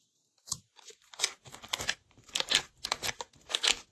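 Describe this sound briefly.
Glossy slime being pulled and peeled out of a plastic palette tray: dense, irregular sticky crackles and pops, with two brief pauses.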